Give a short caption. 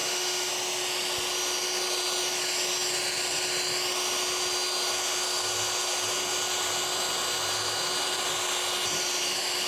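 Cordless drill spinning a bristle drill brush against a car carpet floor mat: a steady motor whine over the scrubbing hiss of bristles on carpet fibres, agitating carpet cleaner into the pile.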